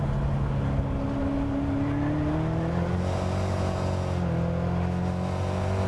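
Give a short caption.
Caterham Seven race car's engine heard from inside the open cockpit under hard acceleration.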